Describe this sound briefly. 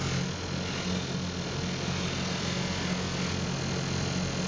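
Workshop machinery for finishing zinc alloy parts running steadily: a constant low motor hum with an even hiss over it.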